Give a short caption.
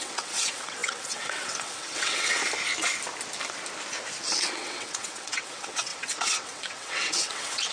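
People eating: chewing with many small, irregular clicks and taps.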